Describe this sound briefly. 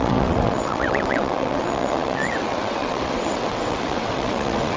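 Canada goose goslings peeping.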